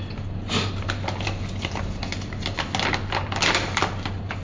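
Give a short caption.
A moka pot being handled: sharp metal clinks and clicks.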